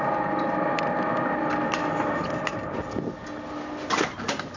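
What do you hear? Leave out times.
Steady electric hum of the waiting Mont Blanc Express train beside the platform.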